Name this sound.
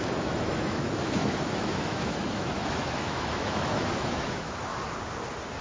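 wind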